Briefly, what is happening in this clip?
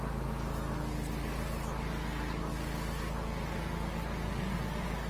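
Engine of a high-pressure sewer jetting unit running steadily, a constant low drone with no change in speed.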